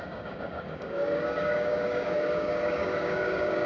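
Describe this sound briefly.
An Amtrak passenger train passing, a steady rumble of wheels on rail that grows louder.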